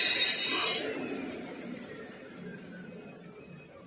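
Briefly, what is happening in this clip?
CNC flatbed fabric cutting machine running, heard as a loud, steady rushing hiss.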